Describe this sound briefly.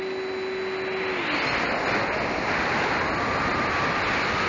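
Wind rushing hard over an onboard microphone on an Avios Super Tucano 1600mm RC model plane, with the whine of its electric motor and propeller underneath.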